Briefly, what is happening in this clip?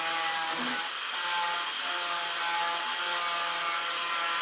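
Small handheld disc sander running over lead body filler on a door bottom.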